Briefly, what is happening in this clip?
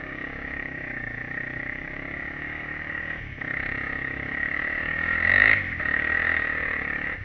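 Honda 400EX quad's single-cylinder four-stroke engine running as it rides through snow.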